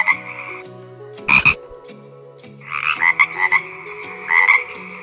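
Frog croaking: short pulsed croaks in clusters of two or three, repeating every second or so, with one louder, sharper call about one and a half seconds in.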